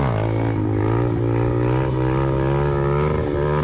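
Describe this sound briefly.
Honda CG Titan motorcycle's single-cylinder four-stroke engine running while being ridden. The engine note climbs as the bike accelerates through the gears, holds steady while cruising.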